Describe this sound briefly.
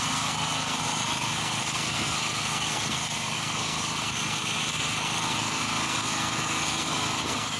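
Small gasoline engine of a Nortrac towable backhoe running steadily, driving the hydraulics as the boom and bucket are worked.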